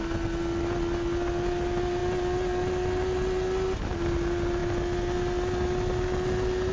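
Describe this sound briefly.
Motorcycle-engined single-seater racing car heard onboard at speed.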